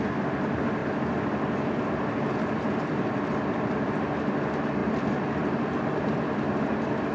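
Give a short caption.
Cummins ISM diesel engine of an MCI D4500CL coach running steadily at freeway cruising speed, heard from inside the bus over road and tyre noise. The engine note holds an even pitch throughout.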